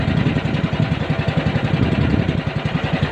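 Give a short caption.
Small engine of a motorized outrigger fishing boat (bangka) running steadily while the boat is under way, with a fast, even beat.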